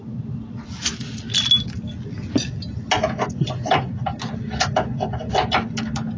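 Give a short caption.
Irregular metallic clicks and clinks of a loose bolt and metal parts being handled by a gloved hand at a car's lower control arm mount, over a steady low hum.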